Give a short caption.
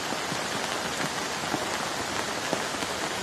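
Rain falling steadily on woodland trees and leaf litter: a constant hiss dotted with many small drop ticks.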